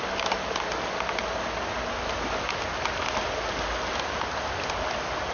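Fast, shallow trout-stream riffle running over stones: a steady rush of water with scattered small splashes and plinks.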